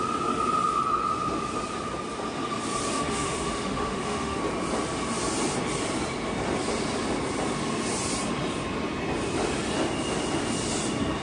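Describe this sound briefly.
New York City subway train moving through an underground station.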